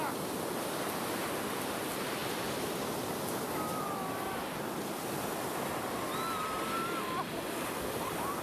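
Black Sea surf breaking and washing on the beach in a steady rush, with wind buffeting the microphone.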